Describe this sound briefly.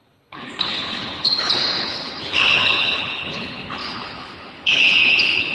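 A badminton doubles rally on an indoor court: shoes squeaking on the floor and rackets hitting the shuttlecock, echoing in the hall.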